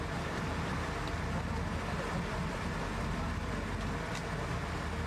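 Sportfishing boat running under way: a steady low engine drone with the rush of wind and water.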